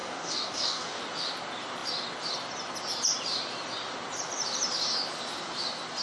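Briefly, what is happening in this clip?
Birds chirping with many short, quick, high calls throughout, over a steady hiss of light rain.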